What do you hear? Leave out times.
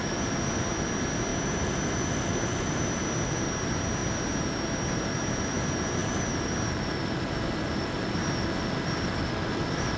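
Electric motor and propeller of an FPV Raptor model plane whining steadily at a high pitch over heavy wind rush, heard from the plane's onboard camera; the whine drifts slightly up and down in pitch with throttle.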